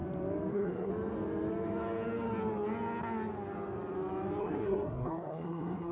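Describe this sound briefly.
Several dirt-track race car engines at full racing revs, their pitch climbing and dropping over and over as the cars lift off and power through the turns.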